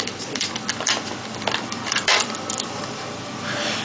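A few quiet, sparse clicks and taps of a small screwdriver working the mounting screws out of the side of a 2.5-inch laptop hard drive, the sharpest click about two seconds in.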